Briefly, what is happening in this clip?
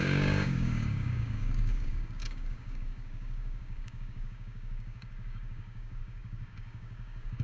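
Motorcycle engine running as the bike pulls away and rides.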